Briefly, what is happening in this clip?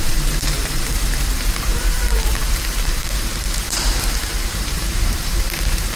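Bacon frying.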